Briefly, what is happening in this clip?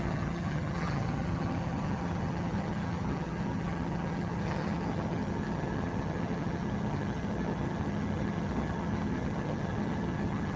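Cat D6 bulldozer's six-cylinder diesel engine running steadily after a glow-plug cold start. Its speed is raised in several steps, each with a short click of the throttle lever.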